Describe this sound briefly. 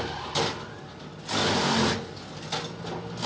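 Hasatsan DP 700 T tractor-driven wood chipper running.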